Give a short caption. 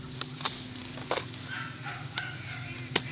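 Chickens clucking, with about eight sharp clicks or taps scattered through and a steady low hum underneath.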